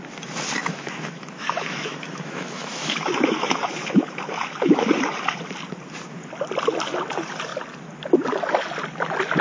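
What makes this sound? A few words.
fish splashing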